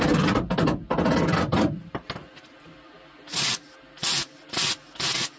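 MIG welder stitch-welding thin car-body sheet steel: a sputtering arc crackle runs almost continuously for the first two seconds with brief breaks, then comes as five short bursts about half a second apart as separate stitches are laid.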